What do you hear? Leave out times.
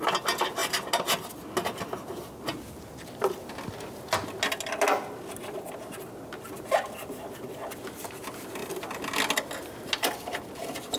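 Mounting bolts being set into a steel battery tray and started by hand: scattered metal clicks and short bursts of quick rattling ticks with quiet gaps between.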